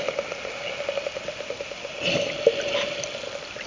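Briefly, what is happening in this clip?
Underwater sound: a steady hum with water noise and many scattered sharp clicks.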